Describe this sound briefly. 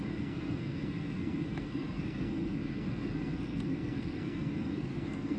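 Steady low rumble of a passenger aircraft in flight, engines and airflow heard from inside the cabin.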